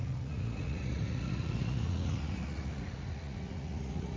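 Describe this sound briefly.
Roadside traffic noise: a steady low rumble of vehicles.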